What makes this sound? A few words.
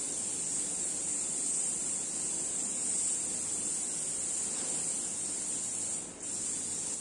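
airbrush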